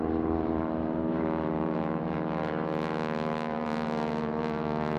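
De Havilland Canada Beaver's nine-cylinder Pratt & Whitney Wasp Junior radial engine and propeller running steadily as the aircraft flies overhead.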